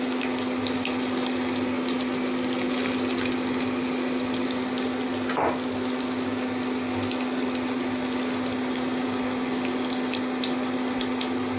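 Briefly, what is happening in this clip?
Chicken pieces shallow-frying in oil in a non-stick pan: a steady sizzle with scattered small crackles over a steady low hum.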